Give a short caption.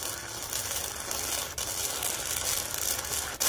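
Flux-core arc welding on steel with a Harbor Freight wire-feed welder.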